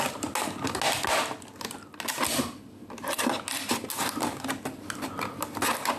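Clear plastic blister packaging crackling and clicking in quick, irregular bursts as it is cut open with a utility knife and pulled off its cardboard backing.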